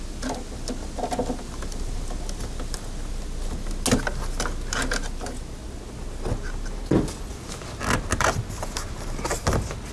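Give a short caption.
2004 GMC Envoy's plastic air intake resonator and rubber intake hose being handled and seated on the engine: scattered knocks, rubs and clicks of hard plastic.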